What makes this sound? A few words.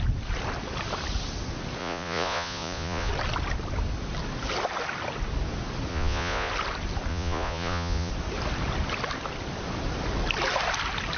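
ocean waves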